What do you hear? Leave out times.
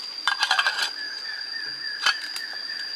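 A few sharp clinks.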